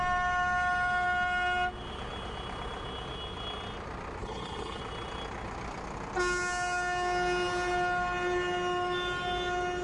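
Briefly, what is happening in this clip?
Tractor horns sounding in long held blasts, one after another, over the engines of tractors rolling past.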